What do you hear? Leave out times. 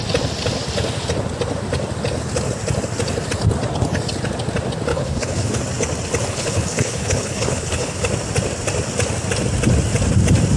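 Paddlewheel aerators running in a shrimp pond: a steady mechanical drone with churning water and a rapid, regular ticking.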